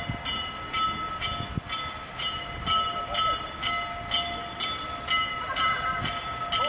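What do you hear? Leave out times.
Small steam tank locomotive approaching with a train of coaches, its exhaust beats coming steadily faster as it nears.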